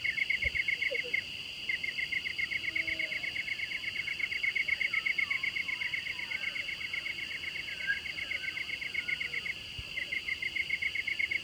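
Insects chirping: a fast, even pulsing trill over a steady high drone, the trill pausing briefly twice. A few faint bird calls sound in the middle.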